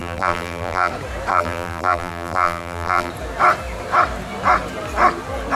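German Shepherd barking at a helper in a bite sleeve in a steady, even rhythm of about two barks a second, the sustained guarding bark of a dog in IPO protection work.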